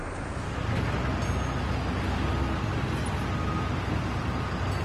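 Steady low machinery rumble with a noisy hum on an assembly-hall floor, growing a little louder about a second in.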